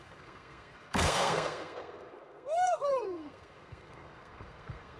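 A single shot from a Smith & Wesson Governor revolver firing a .410 shotgun shell of target birdshot, about a second in, its report dying away over about a second. About a second and a half later a voice gives a short two-part whoop.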